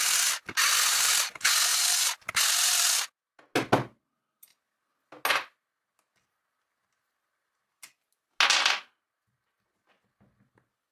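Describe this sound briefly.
An angle grinder's parts being taken apart by hand.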